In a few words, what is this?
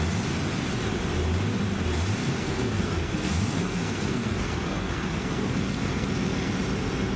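boat engine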